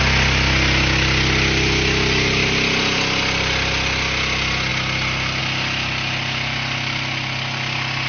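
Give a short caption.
Mini fire truck's engine running steadily under load, driving its fire pump while the roof-mounted water monitor sprays a jet.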